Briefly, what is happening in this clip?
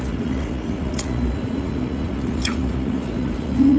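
Steady low rumble and hum of restaurant background noise, with a few faint clicks.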